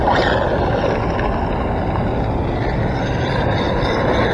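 Tamiya FF-03 electric RC car's motor whining as the car speeds off across asphalt. A sharp click opens it, and the whine falls in pitch over the first second. A fainter whine comes back after about three seconds, all over a steady hiss.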